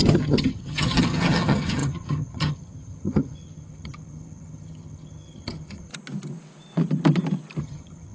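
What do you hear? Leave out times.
Knocks and clatter of a plastic fish-measuring board and other gear being handled and set down against a plastic fishing kayak.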